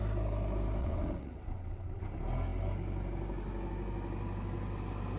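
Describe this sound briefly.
JCB 3DX backhoe loader's diesel engine running under load, its revs rising and falling as the front loader bucket lifts and carries earth and stones.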